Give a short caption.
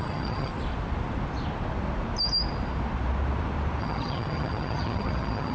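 Songbirds calling.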